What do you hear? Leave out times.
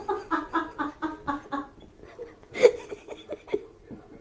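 A woman laughing.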